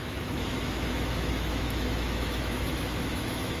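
Steady background hiss with a faint low hum, like room noise from an air conditioner or fan; no separate servo movement stands out.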